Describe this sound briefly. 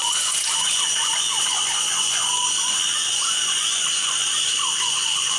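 Steady high-pitched drone of forest insects.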